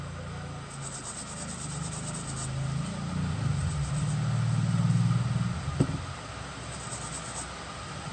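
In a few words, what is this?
rumble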